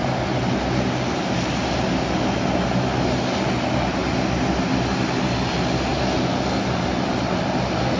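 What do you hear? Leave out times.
A De Havilland Dash 8-400 turboprop's engines running steadily, a constant drone with a whine of propellers and turbines and no change in power.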